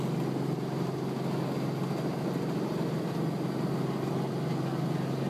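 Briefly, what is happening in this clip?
Helicopter engine and rotor running steadily, heard from inside the cabin: a loud, unchanging low drone.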